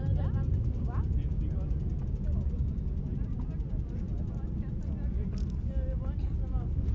berlin, tempelhof airport - sunday ambience
warm late october sunday, ambience at former tempelhof airport. people enjoy the huge empty space within the city area. bikes, surfer, kites, pedestrians.
recorded at high levels, to catch the various deep drones in the air at this place.
Berlin, Germany, 30 October 2011